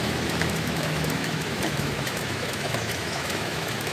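Steady rain falling, with many small ticks of single drops hitting close by.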